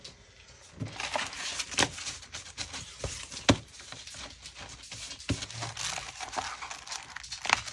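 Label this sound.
paper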